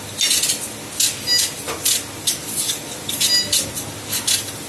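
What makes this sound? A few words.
vegetable peeler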